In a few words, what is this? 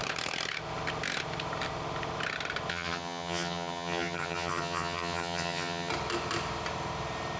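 hammer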